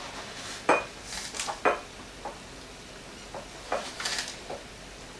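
A metal measuring spoon clinks and taps against glass jars and the salt box, with short hissing pours of salt between the taps. Two sharp clinks, about a second and one and a half seconds in, are the loudest.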